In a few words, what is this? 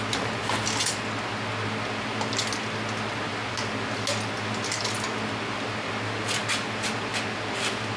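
gun handling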